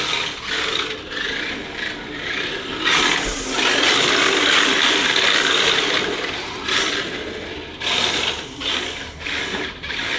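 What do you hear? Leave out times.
Electric RC drift car driving on a smooth concrete floor. Its motor and gears whir in repeated bursts that rise and cut off sharply as the throttle is worked.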